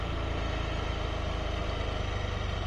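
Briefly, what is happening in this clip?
KTM 1190 Adventure's V-twin engine running under way on a twisty road, revs rising and falling through the bends.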